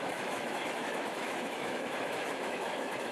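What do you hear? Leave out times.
Freight train's open-top gondola wagons rolling past at close range: a steady rumble and rattle of steel wheels on the rails, with a repeated clickety-clack.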